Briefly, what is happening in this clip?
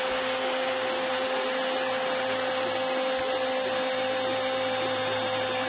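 Football TV commentator's long, sustained "goool" goal cry held on one steady pitch, over the noise of a cheering stadium crowd.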